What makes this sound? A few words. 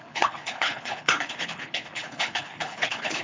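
ladle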